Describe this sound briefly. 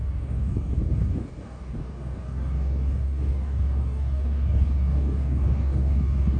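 Motor grader's diesel engine running steadily under load as it grades gravel, a low drone that grows slowly louder as the machine approaches.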